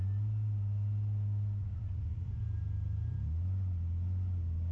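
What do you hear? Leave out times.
Alfa Romeo 156 race car's 3.2-litre V6 engine running, heard from inside the cabin.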